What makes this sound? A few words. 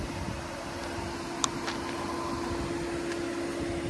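machine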